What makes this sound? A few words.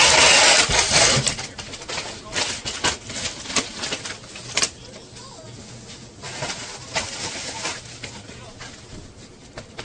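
paper rustling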